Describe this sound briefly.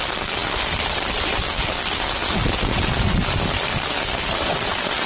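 Rain falling on the water of a flooded rice field, a steady patter with scattered sharp drop ticks.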